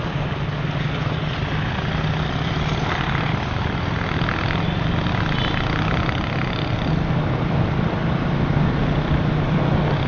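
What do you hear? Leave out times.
A motorcycle engine running steadily at riding speed, heard from the bike with road and wind noise over the microphone.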